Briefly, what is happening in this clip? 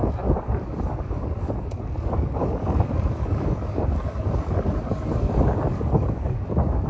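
Diesel engines of earthmoving machinery running, with wind buffeting the microphone.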